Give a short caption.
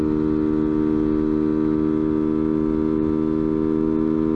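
Small motorcycle engine running steadily at highway cruising speed, with wind rumble on the helmet-mounted camera.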